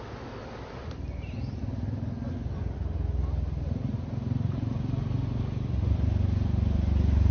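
Small engine running, getting steadily louder.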